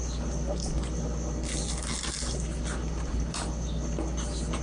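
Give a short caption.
A person chewing a turkey roll close to the microphone: scattered crunches and wet mouth clicks.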